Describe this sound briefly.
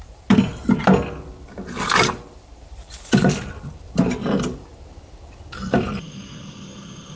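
Firewood being handled and laid into a small steel wood-burning stove: a run of separate wooden knocks and clatters.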